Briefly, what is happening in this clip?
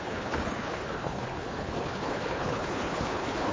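Ocean surf on the beach.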